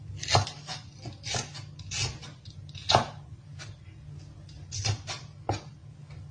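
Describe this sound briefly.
Chef's knife slicing long green chili peppers on an end-grain wooden cutting board.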